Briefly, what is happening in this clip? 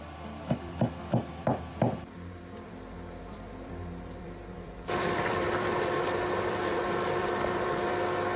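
A cleaver-style kitchen knife chopping red onion and tomato on a wooden cutting board.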